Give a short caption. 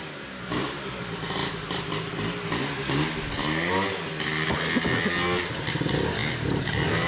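Small moped-scooter engines running and being revved, the pitch rising and falling several times.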